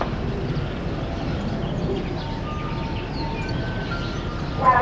Small village, the sound of birds
Zoom H2n MS +XY
Shuilin Township, 雲151鄉道, 18 February 2015, 08:45